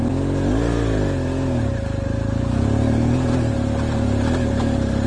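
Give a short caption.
BMW R1200GS boxer-twin engine pulling the bike up a rocky dirt trail, its revs rising and falling again and again with the throttle.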